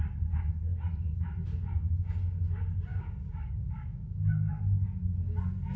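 Domestic tabby cat purring, a steady low rumble close to the microphone, with a quick series of short higher sounds over it.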